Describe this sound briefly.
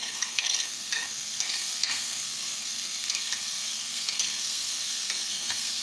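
Machaca with chopped bell pepper, onion and tomato sizzling in a stainless steel skillet.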